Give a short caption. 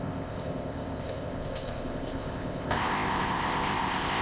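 Mi-8 helicopter turbine engines and rotor running in low-level flight, heard from on board: a steady dense noise with a thin whine.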